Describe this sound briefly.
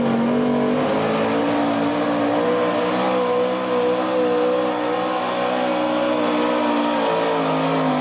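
Gas pickup-truck engines at full throttle, dragging a weight-transfer pulling sled.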